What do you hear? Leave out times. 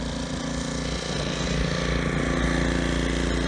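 Briggs & Stratton G1000M portable generator's Vanguard engine running steadily under a 700-watt load.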